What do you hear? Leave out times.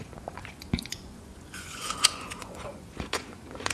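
Close-miked eating of fresh strawberries: bites into the juicy fruit and wet chewing, with many small irregular mouth clicks and smacks.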